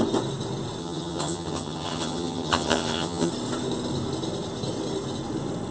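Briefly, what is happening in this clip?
Scattered metallic clinks and taps around a stainless steel pot on a gas stove, over a steady low hum.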